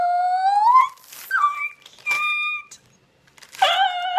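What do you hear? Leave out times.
A girl's excited wordless vocalizing: a long drawn-out "ooh" rising in pitch.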